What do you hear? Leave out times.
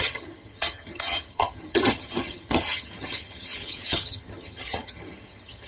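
Spoon clinking and tapping against the sugar jar and the kadhai as sugar is spooned into the hot pan.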